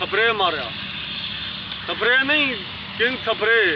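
A voice speaking in three short bursts with rising-and-falling pitch, over a steady low background rumble.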